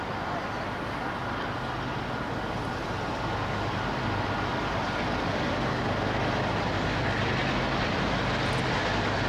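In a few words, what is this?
diesel locomotive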